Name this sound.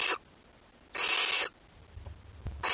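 barn owl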